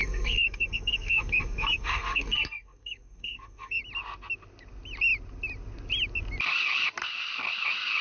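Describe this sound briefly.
Great tit nestlings begging in the nest: a rapid chorus of short, high cheeping calls, mixed with frequent knocks and rustles.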